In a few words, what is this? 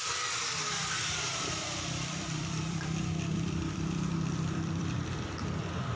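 motor vehicle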